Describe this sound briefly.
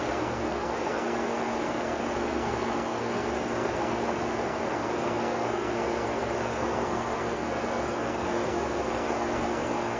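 Paint booth ventilation running with a steady hum and rush of air, overlaid by the hiss of a paint spray gun.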